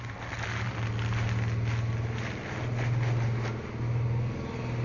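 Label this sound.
vehicle engine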